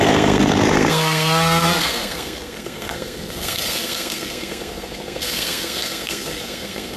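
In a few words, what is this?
chainsaw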